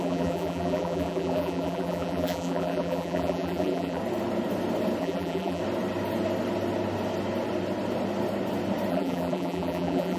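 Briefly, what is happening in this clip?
Plastic-moulding machinery running with a steady hum. A few short knocks and clanks cut across it.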